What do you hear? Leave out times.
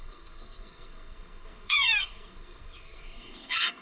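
Recorded red-breasted sapsucker calls.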